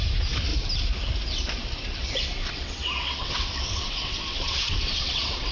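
Forest birds chirping with short high calls, and one longer, rapid stuttering call from about three seconds in to about five. Under them, footsteps on a dirt and leaf-litter path and a low rumble from the walking, handheld camera, strongest at the start and near the end.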